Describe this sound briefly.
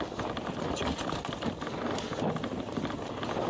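Chainless Rocky Mountain Altitude PowerPlay e-mountain bike coasting down a dusty, loose dirt singletrack: tyres crunching over the dirt, with frequent rattles and knocks from the bike over bumps and roots.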